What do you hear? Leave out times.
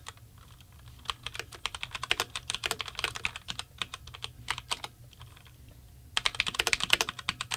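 Typing on a Razer Pro Type mechanical keyboard with Razer orange switches.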